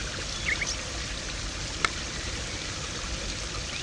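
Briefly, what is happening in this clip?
Water in a garden pond rushing and splashing steadily, with small birds twittering over it in short scattered chirps and an occasional sharp splash or click.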